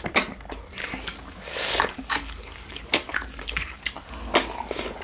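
Close-up eating sounds: many short wet clicks and smacks of chewing, with two brief slurping hisses, one at the start and one about one and a half seconds in, as snails and curry are eaten by hand from plates.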